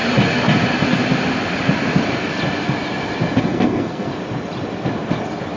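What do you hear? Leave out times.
A Tobu 500-series Revaty electric limited-express train running past.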